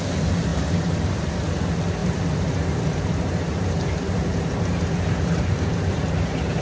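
Onion-garlic-ginger masala sizzling steadily in mustard oil in a steel kadhai. The masala is fully fried, with the oil separating at its edges. A low steady hum runs under it.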